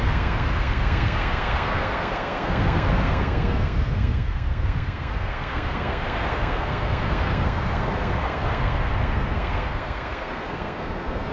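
Sea waves washing onto a sand and pebble beach, swelling and easing every few seconds, with wind rumbling on the microphone.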